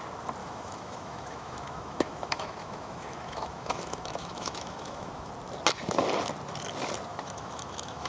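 Street hockey sticks scraping and clacking on asphalt, with a few sharp cracks of shots; the loudest comes about five and a half seconds in.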